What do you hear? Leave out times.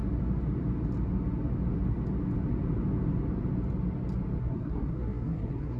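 Steady low road and engine rumble heard from inside the cabin of a car cruising on a highway.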